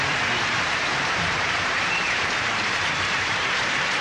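A large banquet audience applauding steadily in a standing ovation.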